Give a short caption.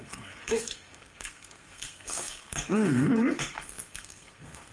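Metal forks clicking and scraping against ceramic dinner plates as spaghetti is twirled and eaten, in scattered light clinks.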